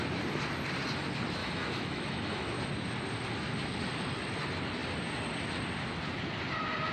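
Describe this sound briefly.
Freight train of open box wagons rolling past close by at steady speed: a continuous loud rumble and rattle of steel wheels on the rails.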